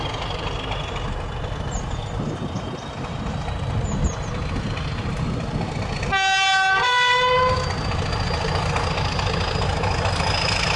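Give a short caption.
British Rail Class 31 diesel locomotive approaching, the low running of its English Electric V12 engine growing louder as it nears.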